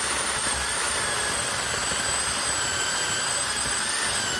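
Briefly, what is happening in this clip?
Small corded electric chainsaw starting up and cutting through a thick log, its motor whine sagging and wavering in pitch under load.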